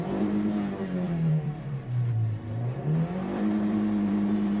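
Toyota Rush's 1.5-litre four-cylinder engine free-revved while stationary: it climbs quickly to about 6000 rpm and holds against the fuel cut. Between about two and three seconds in, the revs drop back partway, then it is revved up again and held steady at the limiter.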